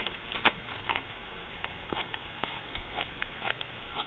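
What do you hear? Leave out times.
Dachshund gnawing on a tough chew.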